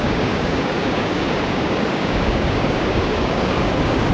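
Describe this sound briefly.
Steady rushing noise of a rough, windblown sea: breaking surf and strong wind, with no let-up.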